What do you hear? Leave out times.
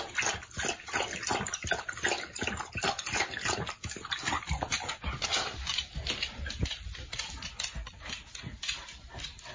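A puppy lapping water from a stainless steel bowl: a fast, rhythmic run of wet laps.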